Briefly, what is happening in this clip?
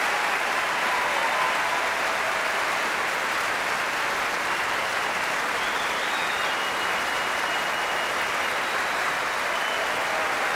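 Large concert-hall audience applauding steadily.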